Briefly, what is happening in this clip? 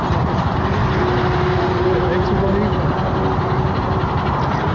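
Steady outdoor background noise by a railway line, with faint voices.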